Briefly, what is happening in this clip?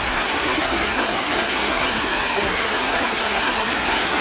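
Shallow creek running over a rocky riffle: a steady rush of flowing water.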